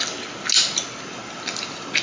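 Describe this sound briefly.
A person quietly eating hot Korean spicy rice cakes (tteokbokki): faint chewing with a few short sharp clicks and smacks.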